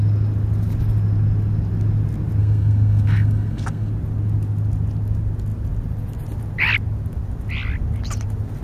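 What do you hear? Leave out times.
European starlings at a food pile, giving a few short, harsh calls.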